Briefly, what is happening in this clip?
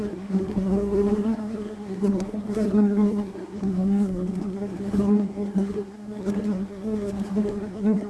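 Honeybee colony buzzing: many bees humming together in a steady low drone that swells and fades, with occasional brief ticks.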